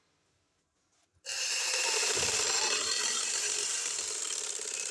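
Sewing machine stitching a seam. It starts abruptly after about a second and a half of quiet, gives a low thump as it gets going, then runs steadily.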